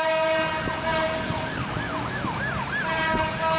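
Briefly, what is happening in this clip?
Horn of a GE U11B diesel locomotive blowing three long blasts, a chord of several notes.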